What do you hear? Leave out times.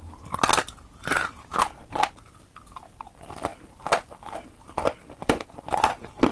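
Close-miked crunching of dry chalk chunks being bitten and chewed.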